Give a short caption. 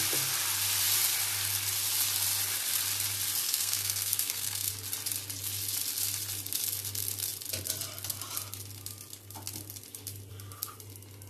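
Dosa batter sizzling on a hot tawa as it is spread in circles with a steel ladle.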